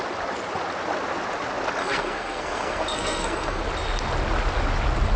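Shallow mountain stream running over a stony bed, a steady rush of water. A few faint clicks come near the middle, and a low rumble builds over the last couple of seconds.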